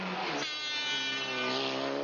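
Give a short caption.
Rally car engine revving hard as the car accelerates along a stage, its pitch climbing.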